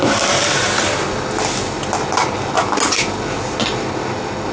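Small plastic slime tubs being handled on a wooden tabletop, with a lid taken off: about half a dozen light clicks and taps, the loudest a quick pair about three seconds in.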